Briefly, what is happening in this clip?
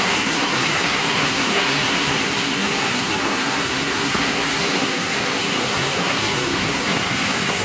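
A river in flood after heavy rain, its muddy, swollen water rushing and churning over rocks in a steady, loud wash of noise.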